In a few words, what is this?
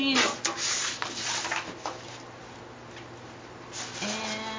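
paper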